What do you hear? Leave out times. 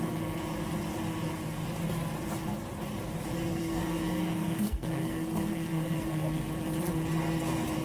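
Honeybee colony humming inside the hive, heard from a microphone among the combs.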